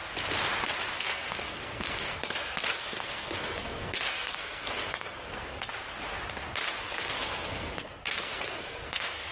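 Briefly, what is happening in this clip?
Whip cracking in a rapid freestyle routine.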